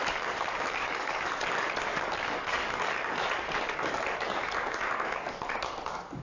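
Audience applauding, fading out about six seconds in.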